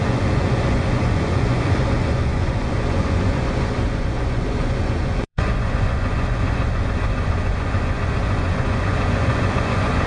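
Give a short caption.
Diesel semi-truck engines running, steady and low-pitched.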